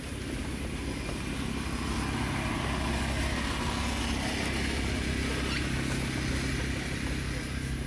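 A motor vehicle's engine passing by: a low steady hum that swells to its loudest in the middle and fades again.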